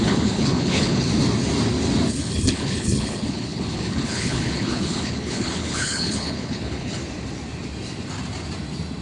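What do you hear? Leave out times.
Cars of a mixed freight train (lumber flatcars, tank cars and boxcars) rolling past: a steady rumble of steel wheels on the rails, with several brief high-pitched wheel squeals.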